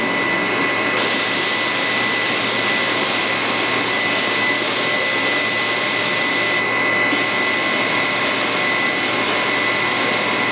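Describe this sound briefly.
Steady, loud machinery noise from a grinding-ball production line: a continuous hiss with a constant high whine running through it.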